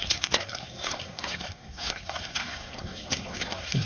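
Wet splashing, slapping and clicking as large catfish are lifted out of shallow muddy water and dropped into a metal pot of water, with a loud sharp splash at the start and another near the end.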